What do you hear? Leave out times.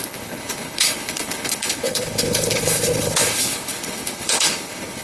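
Dry brushwood being handled and set alight: twigs snap and crackle in scattered sharp cracks.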